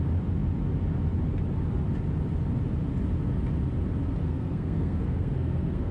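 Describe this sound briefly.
Airbus A320-214 cabin noise at a window seat in flight: the steady low rumble of its CFM56 engines and the airflow past the fuselage.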